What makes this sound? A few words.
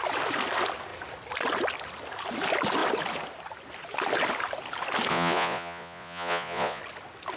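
water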